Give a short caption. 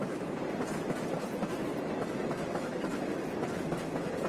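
Loaded ore hopper cars of a freight train rolling past, with steady wheel rumble and rapid clicking over rail joints.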